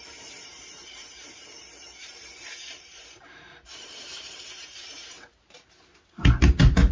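Breath blown through a drinking straw across freshly poured resin to pop surface bubbles: a steady airy hiss in two long breaths with a short break between. Near the end a fast run of loud knocks starts.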